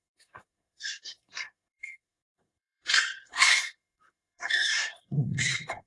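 A dog barking: about seven short barks in small groups, with a low rumble near the end.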